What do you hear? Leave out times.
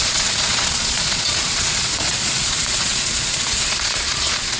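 Shrimp, scrambled egg and peas stir-frying in oil in a wok over medium-high heat: a steady sizzling hiss, with scattered light clicks and scrapes of a slotted spatula stirring against the pan.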